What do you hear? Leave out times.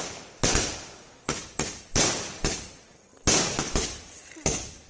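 A 240-shot aerial firework cake firing in rapid succession.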